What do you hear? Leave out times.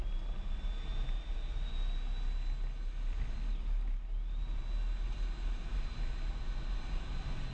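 Audi S4 engine and road noise heard from inside the cabin at speed on a race track.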